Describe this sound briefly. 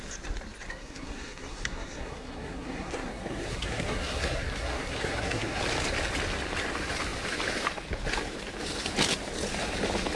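Santa Cruz Megatower mountain bike riding down a dirt trail: a steady rumble of tyres and wind on the microphone, with scattered sharp knocks and rattles from the bike.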